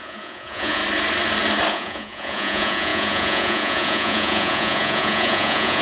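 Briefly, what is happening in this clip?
Electric drill boring the lower mounting hole through a kart seat.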